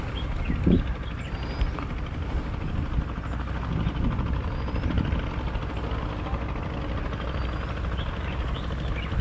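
Wind buffeting the microphone: a steady, fluttering low rumble that swells briefly about a second in and again near the end, with a few faint short high chirps.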